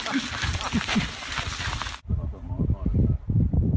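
Outdoor hiss, such as wind on a phone microphone, with indistinct voices; about two seconds in the hiss cuts off abruptly, leaving a duller low rumble and muffled talk.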